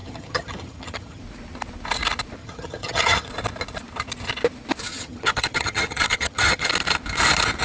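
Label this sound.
file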